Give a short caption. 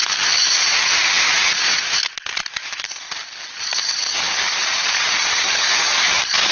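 Hissing from a tin can of paraffin candles being melted down over heat, with scattered sharp clicks and crackles.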